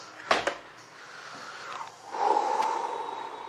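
A sharp knock about half a second in, then rustling and breathy exhaling as a heavy RC monster truck is lifted out of its cardboard box and set down.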